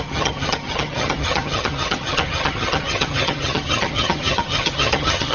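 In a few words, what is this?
power hammer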